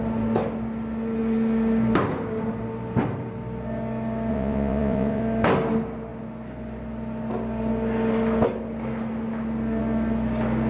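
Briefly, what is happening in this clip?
Automatic continuous-feed scrap metal baler running, its hydraulic power unit giving a steady hum.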